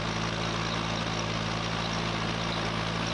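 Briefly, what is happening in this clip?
Fendt Vario 415 tractor's four-cylinder diesel engine running steadily under load while pulling a reversible plough, with a thin high whine over the engine note.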